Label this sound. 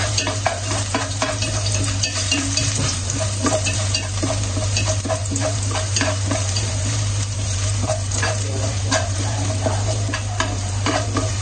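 frying garlic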